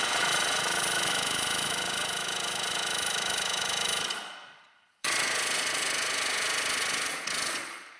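Astro Pneumatic 4980 .498-shank air hammer hammering rapidly on a rusted front ball joint, driving it loose from the steering knuckle. It runs in two bursts: a long one of about four and a half seconds, then a shorter one of about two seconds, each dying away as the trigger is let go.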